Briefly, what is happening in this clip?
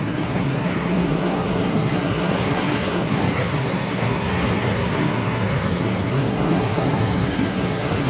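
Steady road traffic noise, a continuous hum of passing vehicles.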